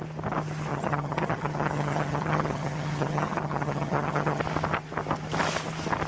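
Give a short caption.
A river longboat's outboard motor running steadily at speed, with water rushing and splashing along the hull and wind buffeting the microphone.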